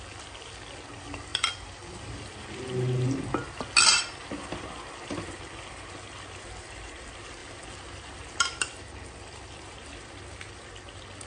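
A metal spoon clinks against an aluminium pot three times, the loudest about three and a half seconds in, as tamarind water is ladled in. Under it is a faint sizzle from the pot.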